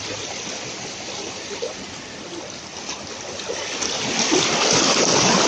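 Seawater washing and lapping against granite rocks, a steady rushing hiss that swells louder about three and a half seconds in and then cuts off abruptly.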